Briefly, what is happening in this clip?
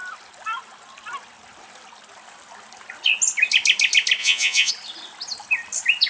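Wild birds calling and singing.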